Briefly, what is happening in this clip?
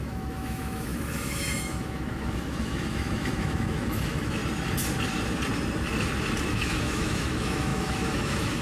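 A train passing close by: a steady rumble of wheels on the rails that grows slightly louder.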